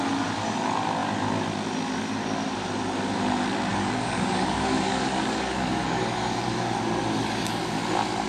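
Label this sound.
turboprop plane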